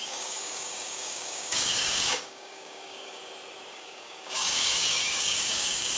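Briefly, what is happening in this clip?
Bosch GKS18v-25GCN 18 V brushless cordless circular saw, set to speed 6, spinning up with a rising whine and cutting along a track through a thick stack of board in long loud stretches.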